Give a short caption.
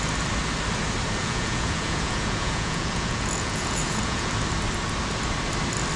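Water pouring over a spillway dam: a steady, loud rush of falling and churning water.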